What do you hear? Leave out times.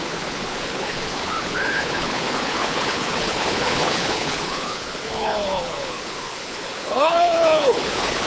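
Steady rush of a jungle stream and small waterfall pouring over rocks. A few short voice calls rise over it.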